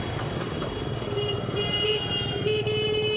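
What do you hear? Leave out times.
A TVS Stryker motorcycle's engine runs in slow, congested street traffic, under a steady hiss of traffic noise.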